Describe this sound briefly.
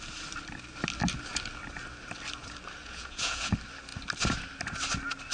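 Irregular knocks and rustling of a player on the move: footsteps and kit shifting, about half a dozen louder thuds among a steady rustle.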